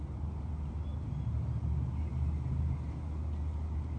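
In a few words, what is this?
rumble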